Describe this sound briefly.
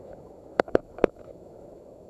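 Sea water washing and gurgling against shoreline rocks in a steady rush.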